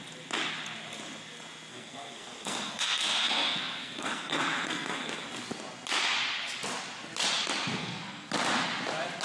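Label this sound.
baseball catch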